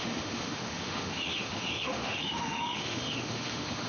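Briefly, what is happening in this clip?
Backyard hens vocalising faintly as they forage, against a continual scatter of short high chirps.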